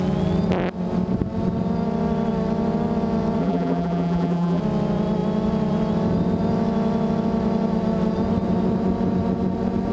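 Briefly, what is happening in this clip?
Multirotor drone's electric motors and propellers buzzing steadily, heard from the onboard camera. The pitch shifts as the motors change speed.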